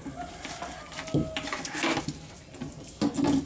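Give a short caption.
Hands handling a plastic soda bottle, tubing and a small fountain pump.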